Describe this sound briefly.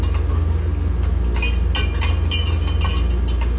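Stirring rods clinking against two glass beakers of diesel fuel as they are stirred, in three spells of quick light clinks. A steady low hum runs underneath.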